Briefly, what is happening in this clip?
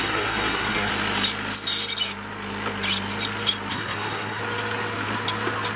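Engine of a working dump truck or small bulldozer running steadily, with scattered clanks and knocks over the hum.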